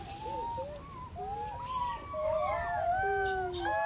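A macaque troop calling: many short, overlapping coo calls from several monkeys, each rising and falling in pitch, growing busier near the end.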